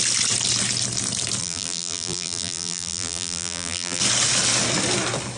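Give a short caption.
Soapy water pouring and dribbling out of a suds-filled sponge squeezed in rubber-gloved hands and splashing back into a tub of foamy water.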